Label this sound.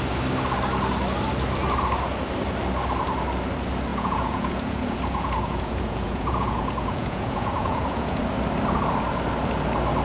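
animal call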